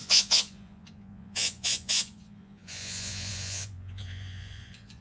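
Aerosol carburetor cleaner sprayed through a thin straw into a small-engine carburetor's passages to blow out clogged jets and ports. It comes as three short bursts, three more about a second and a half later, then one longer spray of about a second and a fainter hiss near the end.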